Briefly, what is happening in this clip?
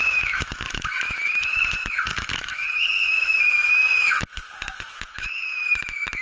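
Water sloshing and splashing around inside a rolling OGO inflatable ball, heard from inside the ball.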